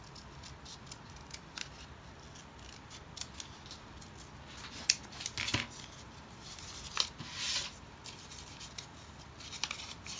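Small scissors trimming a folded piece of craft foam in faint snips and clicks, with a few louder knocks and rustles of handling about halfway through as the scissors are laid down on cardboard.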